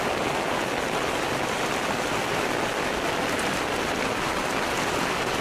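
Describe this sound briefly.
Steady rain falling, an even hiss with no distinct drops standing out.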